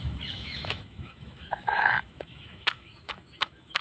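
A stone pestle (nora) knocking a crab's shell against a stone grinding slab to crack it: sharp knocks about three a second, from about three seconds in. Birds chirp in the first second, and a short animal or bird call sounds about halfway through.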